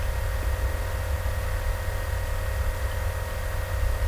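Steady background hum: a low rumble with a few faint steady tones and an even hiss, with no distinct events.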